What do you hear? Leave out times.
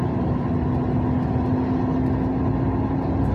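A car driving, heard from inside the cabin: steady tyre and road noise under an engine note that climbs slowly and evenly in pitch as the engine speeds up.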